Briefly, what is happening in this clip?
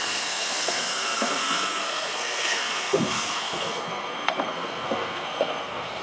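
Steel launching cradle and slipway rails squealing and clanking under a fishing boat's hull as it is moved on the rails by cable winch, with several drawn-out metal squeals and sharp clanks over a steady grinding hiss.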